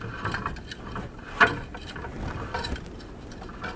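Small plastic handling sounds as the filament is fed from the spool into the printer's guide tube: irregular light clicks and rustles, with one sharper click about one and a half seconds in.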